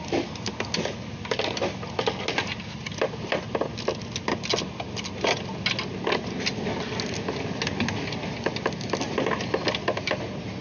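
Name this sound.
torque wrench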